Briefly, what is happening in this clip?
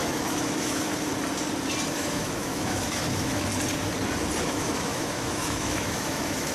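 Hydraulic demolition excavators, among them a Kobelco long-reach machine, tearing down a reinforced-concrete building. A steady engine hum runs under continual clatter and crunching of concrete and falling rubble.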